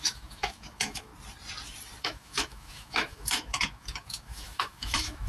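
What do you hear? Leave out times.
A farrier's metal hand tools working a shod horse's hoof.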